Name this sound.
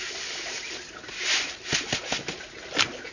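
grain sifting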